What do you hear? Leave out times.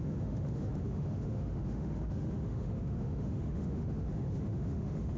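Boeing 737-800's twin CFM56 jet engines heard from inside the cabin over the wing.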